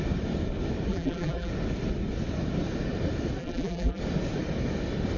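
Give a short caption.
Freight train of empty furnace-oil tank wagons rolling past, a steady loud rumble of wagon wheels on the rails.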